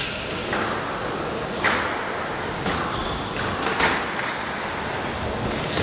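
A squash rally: the rubber ball is struck by rackets and hits the court walls as sharp knocks, one every second or two, over a steady hall noise.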